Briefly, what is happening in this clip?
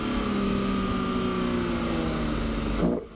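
BMW E46 M3's S54 straight-six engine revving hard and falling again many times while the car drifts on snow, with brief sudden drops where the throttle is lifted.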